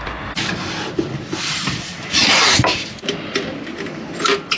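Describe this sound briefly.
Masking tape being pulled off the roll and laid along a wooden worktop edge.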